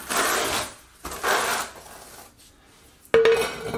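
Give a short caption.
Notched steel trowel scraping thinset mortar across the floor in two long strokes.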